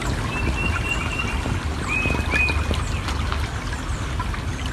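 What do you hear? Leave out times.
Shallow creek water trickling over a sandy bed.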